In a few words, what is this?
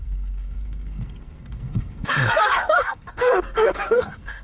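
laughter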